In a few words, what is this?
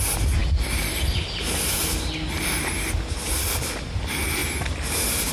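footsteps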